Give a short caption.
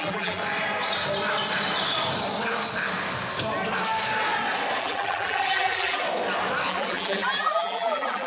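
Basketball bouncing on a hardwood gym floor during play, amid the voices of players and spectators, with the echo of a large gym.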